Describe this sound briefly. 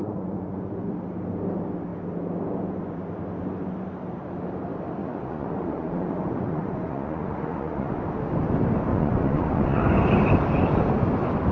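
Car driving along a city street.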